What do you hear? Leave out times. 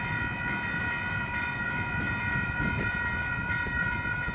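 Railroad crossing warning bell ringing steadily and without a break, over the low rumble and clatter of a train passing through the crossing.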